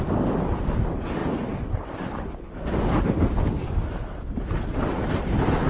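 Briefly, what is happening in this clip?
Wind buffeting the microphone of a skier's body-worn camera during a fast downhill run, mixed with skis scraping and hissing over wind-packed snow.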